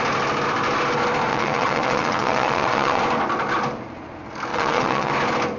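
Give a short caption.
Electric-motor disk wood chipper running with a steady hum, loud while it chews through wood fed into its hopper.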